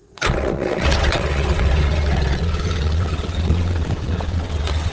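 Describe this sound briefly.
1977 Land Rover Series 3 engine being started on the key: a key click.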